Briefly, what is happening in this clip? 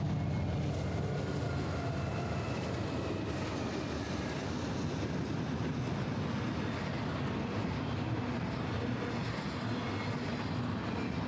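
Freight train passing at trackside.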